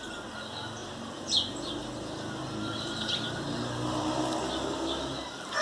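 A low, steady engine hum from a distant motor vehicle swells over a few seconds and fades near the end. A few faint bird chirps come over it.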